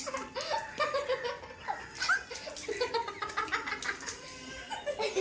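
Children laughing in repeated short bursts of giggling and chuckling.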